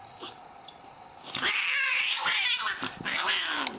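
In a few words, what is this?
cat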